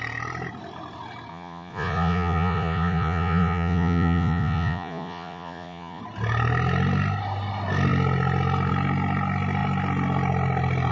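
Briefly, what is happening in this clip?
Swaraj 834 XM tractor's 35 hp diesel engine working under heavy load, hauling a loaded trolley through mud.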